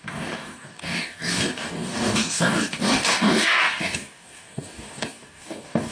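Bearded Collie puppies play-fighting, growling and yapping in a run of short irregular sounds that is loudest about three and a half seconds in, then dies away to a few claw taps on the wooden floor.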